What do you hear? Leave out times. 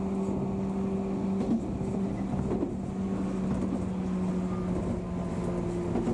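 JR West 103 series electric train running, heard from inside the carriage.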